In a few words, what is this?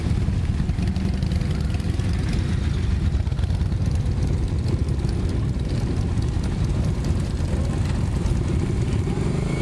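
motorcycle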